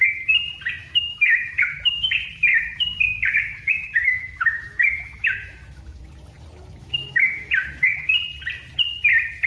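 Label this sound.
bulbul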